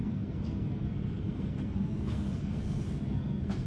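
Steady low rumble of a double-decker bus's engine and running gear heard from inside on the upper deck, with a few faint clicks and rattles and a brief soft hiss near the middle.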